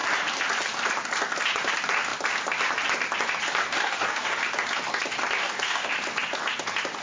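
Audience applauding, a steady round of clapping from a small seated crowd.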